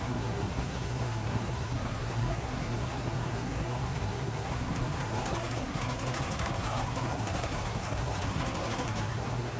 ventilation shaft from an oil shale mine 70+ meters below
Ida-Virumaa, Estonia, July 2010